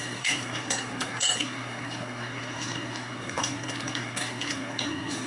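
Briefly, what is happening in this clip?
Metal forks clinking and scraping against bowls during eating.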